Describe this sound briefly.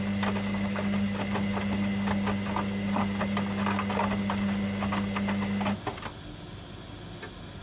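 Hoover VisionDynamic DYNS 7144 DIX washing machine turning its drum in the main wash: a steady motor hum with laundry and water splashing inside the drum.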